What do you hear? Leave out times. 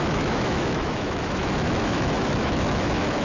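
SpaceX Falcon 9's nine Merlin first-stage engines at liftoff.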